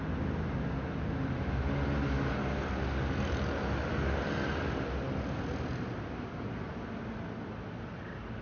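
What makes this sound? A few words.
vehicle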